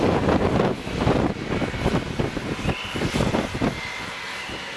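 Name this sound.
jet engine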